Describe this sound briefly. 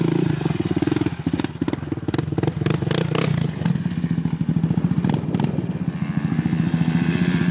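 Yamaha Raptor 700 sport quad's single-cylinder four-stroke engine running under load as it rides off, the revs rising and falling repeatedly.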